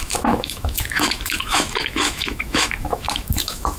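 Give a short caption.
Close-miked eating sounds: mouthfuls of soft layered cream cake chewed with wet mouth clicks and smacks, mixed with the taps and scrapes of a spoon and fingers on a clear plastic cake box.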